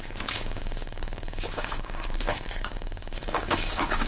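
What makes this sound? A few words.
plastic wrap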